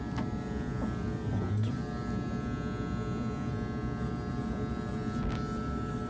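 Electric hair clippers running with a steady buzz, with a few faint clicks and a short low thump about one and a half seconds in.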